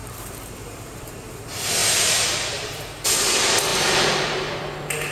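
Electrical arcing on a power cable: a loud sizzling hiss that starts about one and a half seconds in over a low hum, then jumps abruptly louder about a second and a half later.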